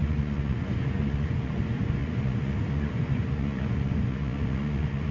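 Cabin noise of a Fokker 50 turboprop airliner on approach with its landing gear down: a steady low drone from its turboprop engines and propellers, with one constant hum held at a single pitch above it.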